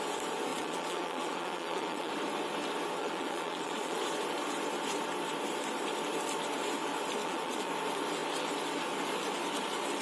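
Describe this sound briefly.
Semolina and water being stirred with a silicone spatula in a pan on an induction cooktop, over a steady even hiss.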